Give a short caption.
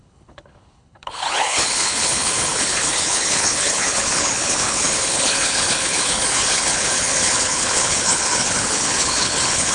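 Makita 40V XGT brushless rear-handle 7-1/4-inch circular saw ripping a long wooden board lengthwise under steady load.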